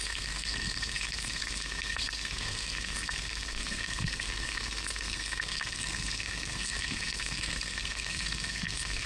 Aknysteles, Lithuania, underwater activity
underwater activity in a lake. hydrophones. and it's heard how auto is passing on the near road
28 June